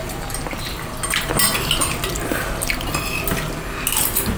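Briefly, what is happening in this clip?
Metal spoons and forks clinking and scraping against plates while eating, in scattered light clicks.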